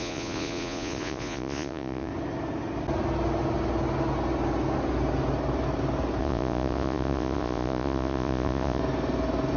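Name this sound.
paint spray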